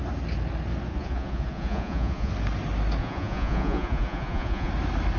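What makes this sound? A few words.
truck engine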